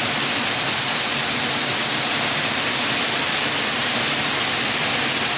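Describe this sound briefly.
Steady rush of water from a small waterfall pouring into a rocky pool.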